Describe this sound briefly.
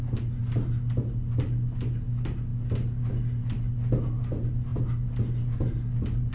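Sneakers thudding on a carpeted floor in a steady rhythm as a person jogs in place, over a steady low hum.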